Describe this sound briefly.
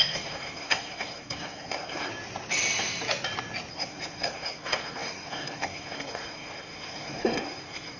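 Wire whisk stirring a dry flour and sugar mix in a glass bowl, with light scraping and clinking of the wires against the glass.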